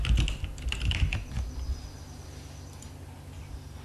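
Computer keyboard typing: a quick run of keystrokes that stops about one and a half seconds in, leaving a low steady hum.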